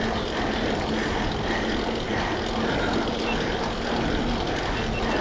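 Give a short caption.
Steady rushing wind and tyre noise from a gravel bike rolling along.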